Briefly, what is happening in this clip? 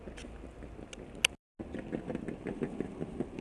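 Railway platform ambience: a steady low rumble with a couple of sharp clicks, cut by a brief dropout.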